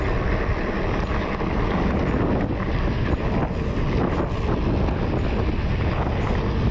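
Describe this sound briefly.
Mountain bike riding fast down a dirt trail: wind rushing over the camera microphone with a steady loud rumble, and the bike rattling and clicking over bumps.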